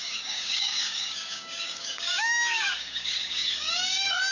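Peafowl calling: one loud, arched honking call about halfway through, then a run of quick repeated calls starting near the end.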